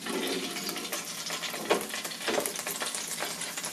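Chicken wings sizzling and crackling in hot grease in a just-opened air fryer basket, with a few louder pops.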